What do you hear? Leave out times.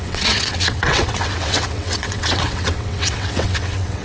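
Ferret scrabbling and rustling about in a playpen among cardboard boxes and mesh: scattered scratches and clicks.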